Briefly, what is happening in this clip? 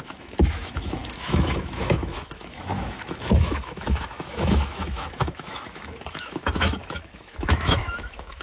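Hand digging in a stony trench: a metal digging tool striking and scraping earth and rocks in irregular knocks, with stones being shifted.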